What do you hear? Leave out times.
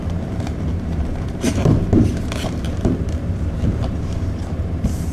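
Cardboard box handled on a wooden tabletop: scattered knocks and thumps as it is pushed, lifted and turned.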